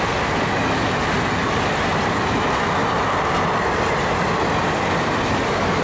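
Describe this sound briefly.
Express passenger train hauled by a WDM-3A diesel locomotive passing at speed: a loud, steady rush of wheels and coaches.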